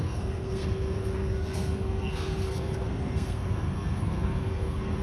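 Steady low background rumble with a constant mid-pitched hum, like distant traffic mixed with running machinery.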